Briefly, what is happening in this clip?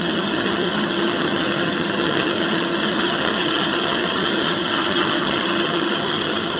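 Radio-controlled model jet's turbine engine running.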